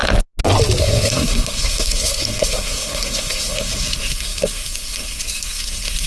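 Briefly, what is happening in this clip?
Underwater ambience picked up by a diver's camera in its housing: a steady crackling hiss with scattered small clicks.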